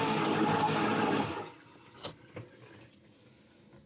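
Electric marine toilet flushing: its pump motor runs with water rushing through, then cuts off about one and a half seconds in, followed by two light clicks. It is a test flush to check the freshly resealed toilet base for leaks.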